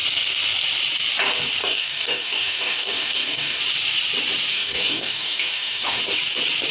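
Sliced onions sizzling in hot oil in a non-stick pan, stirred with a wooden spatula that knocks and scrapes against the pan now and then.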